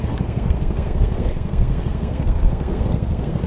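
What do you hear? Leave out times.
Steady low rumble of wind buffeting the microphone by open water, with a few faint knocks.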